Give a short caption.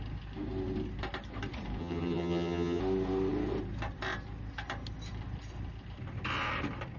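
Heavy diesel engine running steadily at low revs, most likely the JCB backhoe loader working beside the overturned trolley, with scattered knocks.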